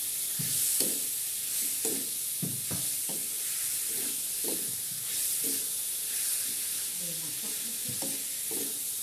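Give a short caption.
Pieces of pork frying with a steady sizzle in a metal wok, stirred by a wooden spatula that scrapes and knocks against the pan at an irregular pace.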